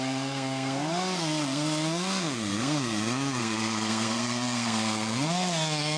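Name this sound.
chainsaw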